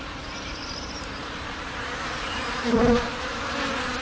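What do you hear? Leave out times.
Honey bees humming steadily over an open, crowded hive.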